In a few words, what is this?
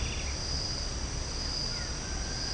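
insects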